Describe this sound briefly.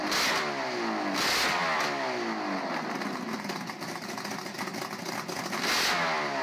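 Two-stroke V8 engine on a stand, running on open headers and revved by hand. It is blipped sharply several times, each rev gliding back down toward idle.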